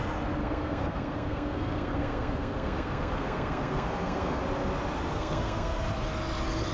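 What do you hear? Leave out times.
Electric dirt bike's motor whining while riding, its pitch slowly rising and falling with speed, over a steady low rumble of wind on the microphone.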